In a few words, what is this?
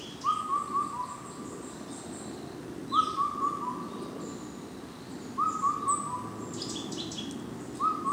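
cuckoo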